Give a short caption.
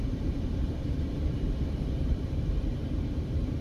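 Steady low rumble of tyre, road and engine noise heard inside the cabin of a moving Mercedes-Benz car.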